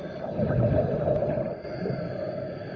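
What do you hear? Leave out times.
Underwater noise picked up by a submerged camera.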